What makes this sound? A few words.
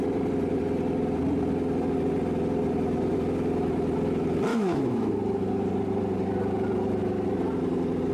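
motorcycle engine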